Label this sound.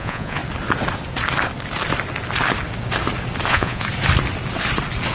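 footsteps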